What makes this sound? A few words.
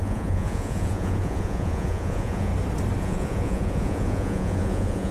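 engine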